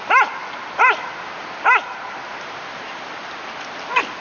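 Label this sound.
dog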